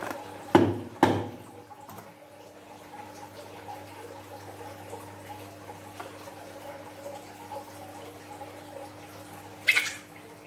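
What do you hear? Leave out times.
A liquid-filled latex balloon squeezed and kneaded by hand, with short rubbery squeaks and squelches in bursts.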